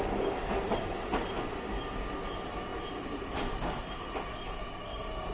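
JR Kyushu 817 series electric train running: wheels clicking over rail joints over a steady rumble, with a thin steady whine and a lower tone falling slightly in pitch near the end.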